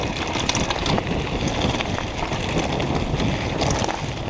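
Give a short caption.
Mountain bike rolling fast down a rocky gravel trail: a continuous loud rattle and crunch of the tyres on loose stones, with the bike clattering over the bumps.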